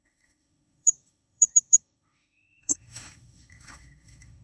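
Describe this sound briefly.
Blue-crowned hanging parrot (serindit) giving shrill, very high calls.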